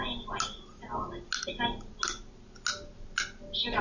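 Five sharp clicks, spaced roughly half a second to a second apart, over faint low speech.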